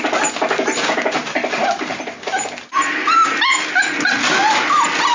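Five-week-old Boerboel puppies whining and yipping while they play, a string of short high calls that comes thickest in the second half, with crinkling of the newspaper under their paws.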